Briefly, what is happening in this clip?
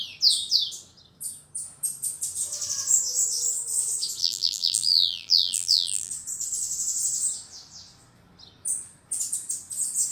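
Caged bananaquit (sibite) singing: bouts of high, thin, rapid notes, each phrase running into quick descending slurs.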